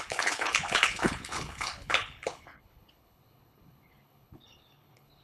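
Applause from a small audience of seated schoolchildren, dying away about two and a half seconds in. Then near quiet with a few faint high chirps.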